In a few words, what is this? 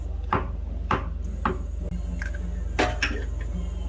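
knife chopping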